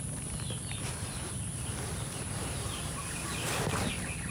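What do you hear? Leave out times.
Small birds chirping over and over in short falling calls, over a steady high whine and a low hum. Soft rustles and clicks come from a kitten clambering on a netted hammock.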